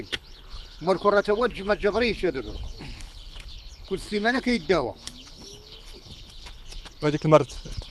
Laâssilat, Maroc - Habitants parlent du fléau des cochenilles
Des habitants du hameau parlent de l'arrivée du fléau des cochenilles. Les animaux les mangent et deviennent rouge.
Son pris par Kaïs et Mina.
Nnass mn lhameau kay char7o 3ala lmossiba dial 7achara. Al7ayawan kay yakolhom o kay weli 7mar.
Province Nouaceur إقليم النواصر, Casablanca-Settat ⵜⵉⴳⵎⵉ ⵜⵓⵎⵍⵉⵍⵜ-ⵙⵟⵟⴰⵜ الدار البيضاء-سطات, 28 February 2021, 16:00